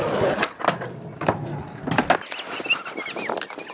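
Skateboard wheels rolling on concrete, with sharp clacks of the board striking the ground several times. Faint high squeaks come through in a quieter stretch past the middle.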